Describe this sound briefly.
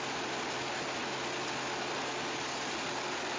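Large mobile wood shredder running steadily with tree stumps in its hopper, giving an even low drone with a faint high whine above it.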